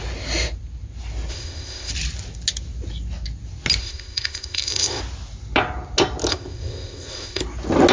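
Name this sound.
hand tools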